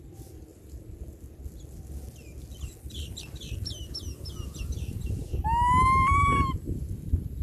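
Outdoor animal calls: a quick run of short, falling chirps, then about halfway through a single call of about a second that rises slightly and then holds. A low rumble sits underneath throughout.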